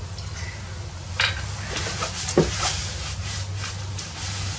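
Soft pastel rubbing and scratching in short strokes across the paper, with a single knock about two and a half seconds in, over a steady low hum.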